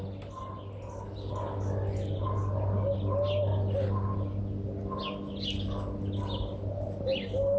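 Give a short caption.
Birds calling: many short high chirps with lower wavy calls.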